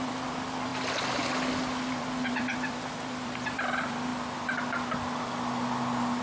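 Common moorhens, an adult with its downy chicks, calling in short clipped notes during feeding. The notes come in three quick clusters through the middle, over a faint steady low hum.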